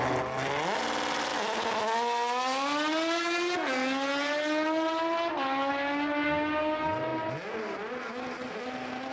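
Honda Civic coupe's four-cylinder engine launching down a drag strip: held at high revs on the line, then accelerating hard through the gears, the pitch climbing in each gear and dropping at each upshift about every two seconds. It fades near the end as the car pulls away.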